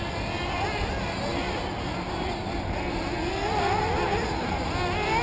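Several 1/8-scale nitro RC buggy engines racing at once, their high-pitched whines overlapping and rising and falling in pitch as the cars accelerate and slow for corners.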